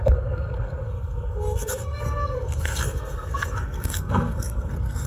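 Toyota Tacoma idling, a steady low exhaust rumble through an aftermarket muffler that the owner believes is a Flowmaster DBX or similar. Three sharp knocks come in the first half-second.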